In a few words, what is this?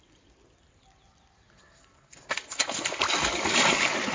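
water splashing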